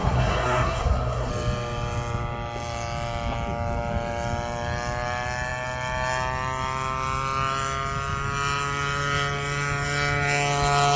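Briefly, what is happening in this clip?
Impulse 100TD radio-controlled aerobatic model plane flying passes overhead.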